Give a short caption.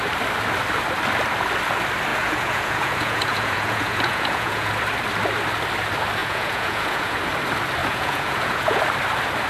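Steady rush of running water.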